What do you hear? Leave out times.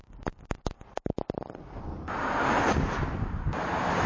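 A GoPro camera knocking and clattering on asphalt after falling off a moving truck's bumper: a rush of wind and road noise.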